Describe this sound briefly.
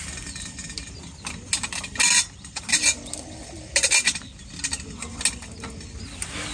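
Metal lid of a small camping kettle clinking as it is lifted off and set back on: a few sharp clinks.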